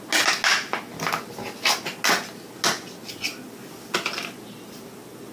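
Thin plastic wrapping crinkling as it is pulled off a roll of washi tape: a quick run of sharp crackles for about three seconds, with one more short rustle about four seconds in.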